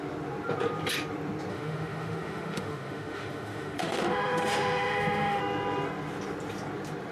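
A light clatter of handling clicks about a second in, then, about four seconds in, a sharp double metal knock that rings on with a clear tone and fades over about two seconds, all over a steady low hum.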